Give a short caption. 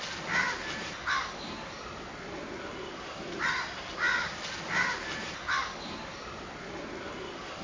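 A crow cawing faintly, in three runs of about four caws each, with short gaps between the runs.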